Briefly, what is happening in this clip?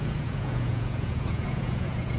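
Street traffic: a vehicle engine running steadily close by, a low hum under general road noise.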